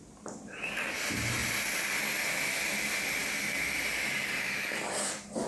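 A long draw of about five seconds on a Hussar Vapes Legacy single-coil rebuildable atomizer fired on a mod: a steady hiss of air pulled through the open airflow while the coil vaporizes e-liquid. It starts about half a second in and stops shortly before the end.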